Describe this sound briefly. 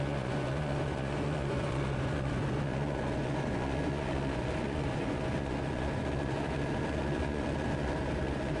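Tecnam P2002-JF light aircraft's Rotax four-cylinder engine and propeller droning steadily, heard from inside the cockpit in flight.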